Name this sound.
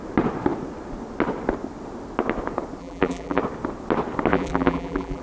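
fireworks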